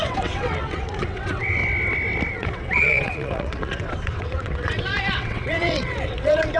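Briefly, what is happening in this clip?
Shouts and calls from players, coaches and spectators across an open sports field, in bursts that grow louder in places.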